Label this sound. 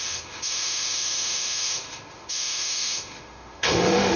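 spray gun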